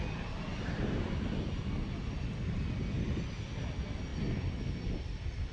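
Jet engines running: a steady, rumbling roar with a thin high whine over it, getting louder near the end.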